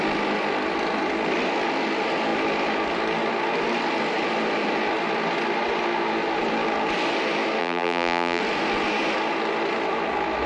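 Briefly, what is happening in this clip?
Two motorcycles running continuously as they ride around the vertical wall of a wall-of-death drum, their engine notes overlapping and wavering slightly as they circle.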